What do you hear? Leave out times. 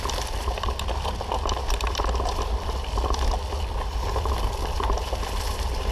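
A mountain bike ridden fast over a bumpy dirt forest track: wind rumbling on the bike-mounted camera's microphone, with tyre noise and knocks and rattles as the bike hits bumps.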